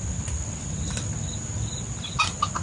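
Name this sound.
chicken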